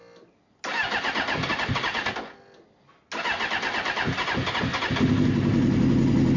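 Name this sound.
motorcycle engine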